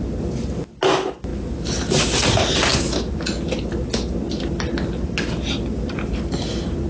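Small clicks and clatter of a metal fork and tableware as a toddler feeds himself in a high chair. There is one sharp knock about a second in and a short run of clattering around two to three seconds, then faint scattered ticks.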